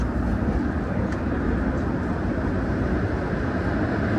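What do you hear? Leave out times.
Street traffic: a vehicle passing.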